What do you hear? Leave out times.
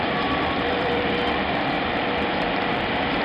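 Automatic car-wash machinery running, heard from inside the car: a loud, steady rushing noise with a constant hum.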